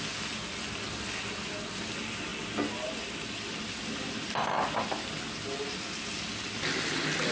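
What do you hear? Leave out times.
Large shrimp frying in butter in a metal wok, sizzling steadily as a wooden spatula stirs and turns them.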